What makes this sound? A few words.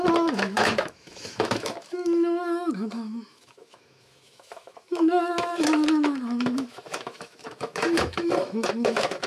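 singing woman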